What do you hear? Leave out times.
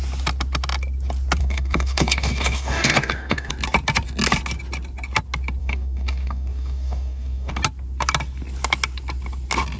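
Plastic centre-console trim being handled and pushed into place: scattered clicks, knocks and plastic scraping.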